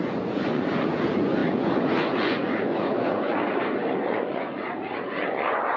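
High-power rocket motor burning as the rocket climbs off the pad: a loud, crackling rush that slowly fades as it moves away.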